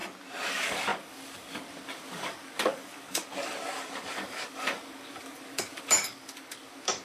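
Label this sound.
hammer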